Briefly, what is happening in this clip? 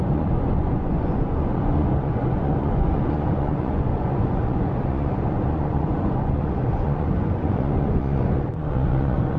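Steady road noise inside a car driving at highway speed: tyre roar and engine drone.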